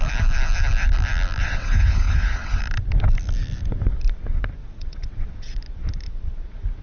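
Wind rumbling on the microphone with water splashing around a small craft, a rushing hiss that cuts off a little over two and a half seconds in, and scattered clicks and knocks from handling the fly rod and landing net.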